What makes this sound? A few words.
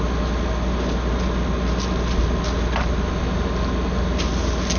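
pruners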